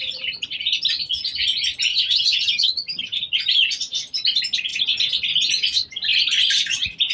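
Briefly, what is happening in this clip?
A group of European goldfinches twittering and chattering in a busy, continuous stream of high tinkling notes.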